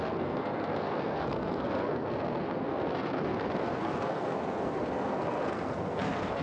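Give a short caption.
Strong wind buffeting the microphone in a steady rush, over waves breaking on the shore.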